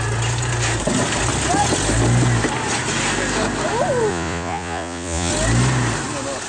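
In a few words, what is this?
jeep engine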